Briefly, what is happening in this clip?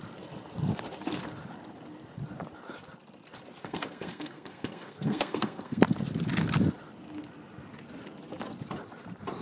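Mountain bike running fast down a dirt trail: tyre noise over the ground and irregular rattling and knocking of the bike over bumps.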